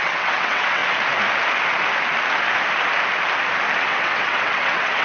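Audience applauding: a dense, steady clapping.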